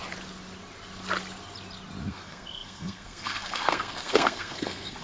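A dog pushing through tall reeds and splashing in shallow pond water while hunting frogs: a splash about a second in, then a louder run of rustling and splashing around three and a half to four and a half seconds in. Small birds chirp in the background.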